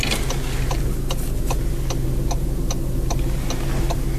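Skoda Octavia's hazard warning flasher ticking in a steady tick-tock, about two and a half clicks a second, over the engine idling steadily.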